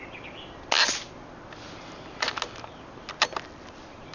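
Walther Rotex RM8 .177 PCP air rifle firing one shot about a second in: a single sharp report with a short ring. A few light metallic clicks follow over the next couple of seconds as the bolt is worked to chamber the next pellet from the magazine.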